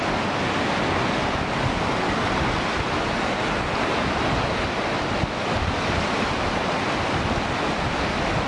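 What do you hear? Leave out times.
Steady surf washing on a sandy beach, mixed with wind buffeting the microphone.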